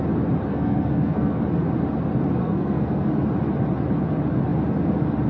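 A steady, unbroken rumbling drone at an even level, its weight in the low and low-middle range.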